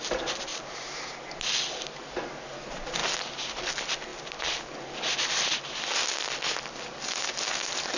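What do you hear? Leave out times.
A small pet rodent scurrying over the cage floor, in uneven bursts of scratchy pattering and rustling, with two sharp clicks among them.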